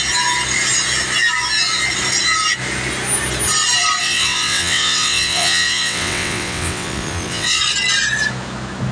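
Welding arcs crackling and hissing as two welders run vertical-up (ascending) passes on a steel pipeline girth weld, over a steady low engine hum. The crackle breaks off briefly around two and a half seconds in and stops about a second before the end.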